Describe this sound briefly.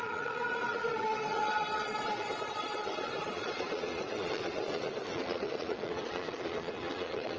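An Alstom WAG 12B electric locomotive sounds a long horn blast as it approaches at speed.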